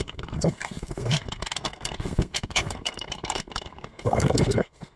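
Small clicks, taps and rattles of metal trim-plate screws and the trim plate being handled and fitted against a shower valve, with a louder knock about two seconds in.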